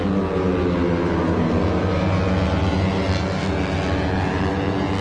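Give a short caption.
Several underbone racing motorcycles with open exhausts screaming at high revs, engine notes rising and falling and overlapping as the bikes pass and shift.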